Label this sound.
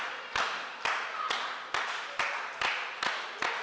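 clapping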